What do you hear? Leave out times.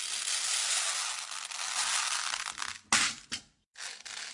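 Plastic pin art toy: many plastic pins sliding and clattering through the holes of the clear frame as they are pushed.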